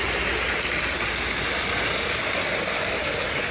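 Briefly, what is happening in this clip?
Lionel model trains running on a layout of three-rail track, making a steady rolling and motor noise.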